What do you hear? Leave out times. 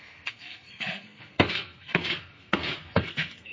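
Butcher's cleaver chopping beef on a wooden tree-trunk block.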